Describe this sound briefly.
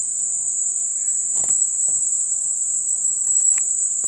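Crickets trilling steadily at a high pitch in a continuous night chorus.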